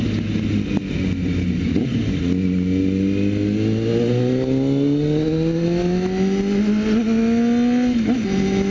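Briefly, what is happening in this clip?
Suzuki GSX650F's inline-four engine running at a steady cruise.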